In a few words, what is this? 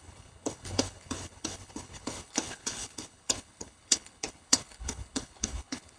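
knife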